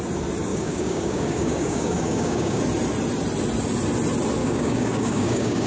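A steady, low rushing noise with no clear pitch, growing slightly louder.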